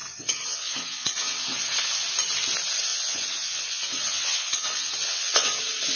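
Chopped onion, ginger-garlic paste and coriander leaves sizzling steadily in hot oil in a steel kadhai while a perforated steel skimmer stirs and scrapes them around the pan, with a few sharp clinks of metal on metal.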